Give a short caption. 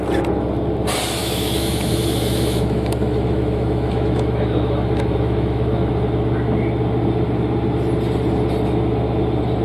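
Cabin noise of a diesel railcar under way.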